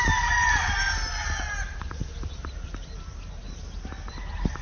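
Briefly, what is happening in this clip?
A rooster crowing.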